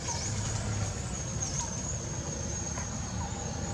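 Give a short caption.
Outdoor background sound: a steady low rumble.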